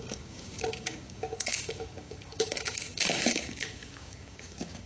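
Hard plastic toys clacking and knocking together as a baby handles them: a few clusters of sharp clicks, the loudest a little past three seconds in.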